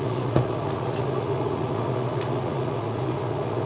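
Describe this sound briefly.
A steady low machine hum, with a few short, faint clicks and taps scattered through it.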